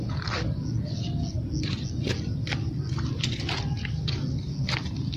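Scattered light clicks and ticks at irregular intervals over a steady low background rumble.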